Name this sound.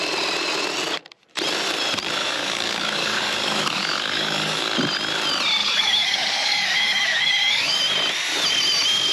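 power drill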